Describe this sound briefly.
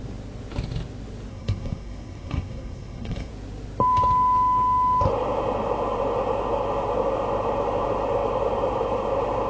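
Domico Convoy FM CB radio's speaker playing a steady 1 kHz test tone, at times mixed with receiver hiss. The sound switches on and cuts off abruptly several times as the squelch opens and closes while its threshold is being set. A few faint clicks come first.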